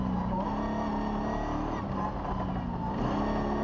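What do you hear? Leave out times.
Cross-country rally car's engine running hard, heard from inside the cockpit, its revs rising and falling as the car accelerates and slows along a rough dirt track, with occasional knocks from the bumps.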